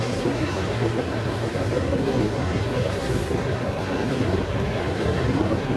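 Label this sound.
freight train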